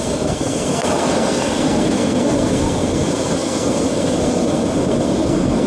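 Wind on the microphone: a steady low rumble, with one sharp click about half a second in.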